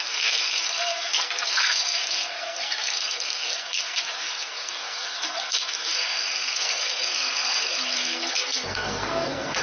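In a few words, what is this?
file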